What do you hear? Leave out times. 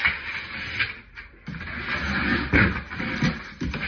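Large cardboard shipping box being lifted, tipped upside down and shaken: cardboard scraping and rustling, with a few dull thumps.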